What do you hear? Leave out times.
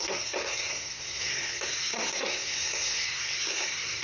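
Metal spatula scraping and knocking against a metal kadhai in irregular strokes as boiled potatoes are stirred and mashed into tomato masala, over a steady frying sizzle.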